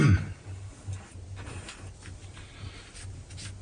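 A man clears his throat once, briefly, at the very start, with a falling pitch. After that there are only faint soft rustles and a few small clicks.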